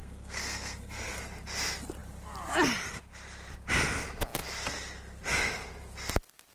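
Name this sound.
motorcycle engine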